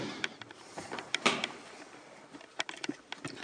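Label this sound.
handling noise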